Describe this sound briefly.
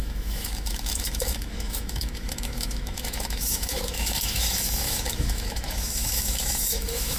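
A wrap being eaten: chewing and the crinkle of its paper wrapper, in scattered small clicks and rustles over a steady low hum.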